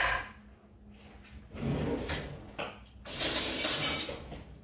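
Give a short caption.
Kitchen utensils and dishes handled while capers are spooned out.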